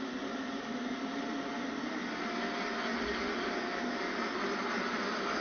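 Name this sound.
reversing alarm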